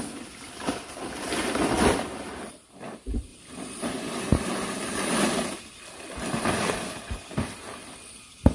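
Rustling, scraping sounds that swell and fade in waves, with a sharp click about four and a half seconds in and two quick clicks near the end.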